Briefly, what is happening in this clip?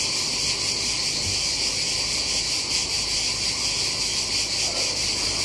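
Steady, high-pitched chorus of insects: a dense, fast trill that runs on without a break.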